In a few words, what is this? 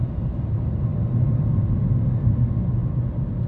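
vehicle interior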